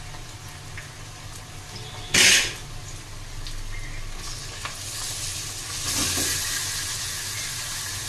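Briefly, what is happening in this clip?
Marinated chicken pieces frying in hot oil in an aluminium kadai, stirred with a metal spatula.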